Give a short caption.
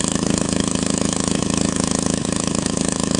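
Twin-engine hot rod running at a steady speed.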